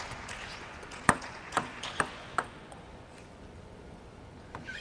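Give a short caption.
Table tennis ball clicking sharply against the bats and table.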